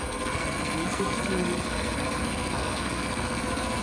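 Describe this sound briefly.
2006 Honda 8 hp four-stroke outboard running steadily in a test tub of foaming Salt-Away flush water, with low uneven exhaust burbling.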